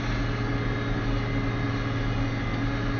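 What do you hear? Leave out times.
International 7288 2+2 tractor's 466 diesel engine running steadily under load while pulling a six-bottom plow, heard from inside the cab as a constant drone that holds one pitch throughout.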